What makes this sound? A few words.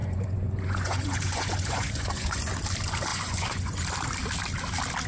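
water splashing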